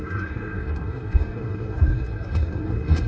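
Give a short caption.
Ride-on mini electric train running on its track: a steady low rumble with a few knocks from the wheels on the rails.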